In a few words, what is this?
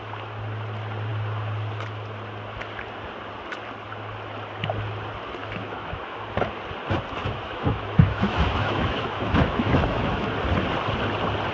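river rapids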